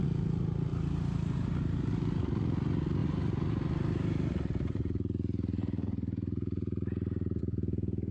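Dirt bike engine running at a steady speed, dropping to a lower steady pitch about five seconds in.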